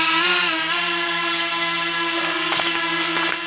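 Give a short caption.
DJI Mavic Mini quadcopter's propellers whining as it hovers.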